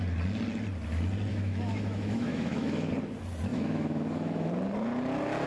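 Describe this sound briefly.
Engine of a lifted mud-bog truck with a Corvette body, revving up and down again and again as it drives through the mud.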